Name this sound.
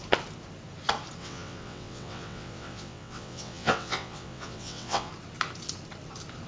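playing cards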